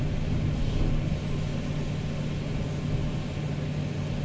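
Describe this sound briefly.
Excavator's diesel engine running steadily with a low hum, heard from inside the cab, growing louder in stretches as the machine works its boom and bucket to dump sand into a dump truck.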